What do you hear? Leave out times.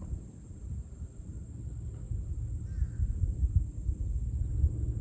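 Outdoor roadside ambience: a gusty low rumble of wind on the microphone under a steady high insect drone.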